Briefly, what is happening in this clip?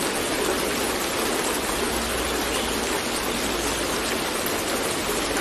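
Steady rain pattering evenly throughout.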